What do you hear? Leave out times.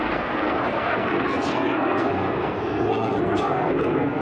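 BAC Jet Provost T3A's Viper turbojet engine, loud and steady as the jet trainer flies its display.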